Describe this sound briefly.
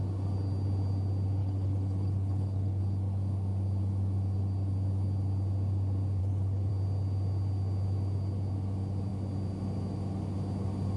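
Steady cabin drone of a turboprop airliner in cruise: a loud, even low hum, with a faint high whine that comes and goes.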